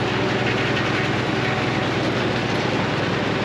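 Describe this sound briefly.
Frick circular sawmill running while sawing poplar boards: a steady machinery hum from the mill's drive and carriage.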